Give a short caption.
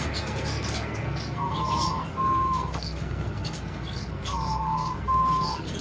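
A flock of zebra finches chirping with many short, high calls.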